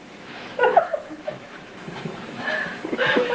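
People laughing in short bursts, with a brief snatch of talk near the end.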